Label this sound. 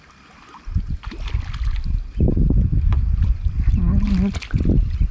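kayak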